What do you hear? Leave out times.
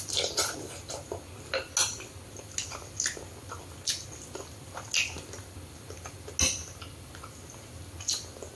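Close-up sounds of a person eating noodles.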